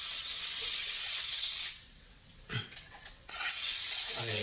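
WD-40 aerosol can spraying penetrating oil in two hissing bursts, the first about two seconds long at the start and the second beginning about three and a half seconds in, onto a part rusted too stuck to come off.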